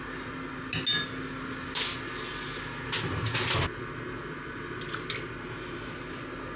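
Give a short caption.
Sharp clinks and taps of a spoon and bottles against a cast-iron pot.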